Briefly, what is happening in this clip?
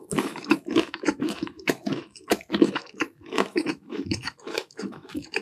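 Close-miked crunching and chewing of crispy deep-fried battered pork (tangsuyuk): dense, irregular crackling bites and chews.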